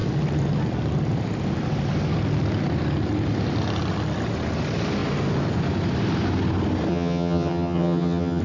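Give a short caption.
A stream of large cruiser and touring motorcycles passing at cruising speed, their engines blending into a continuous drone that swells briefly as individual bikes go by close.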